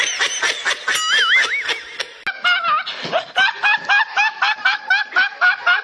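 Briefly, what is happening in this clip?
A teenage boy laughing uncontrollably in high-pitched bursts.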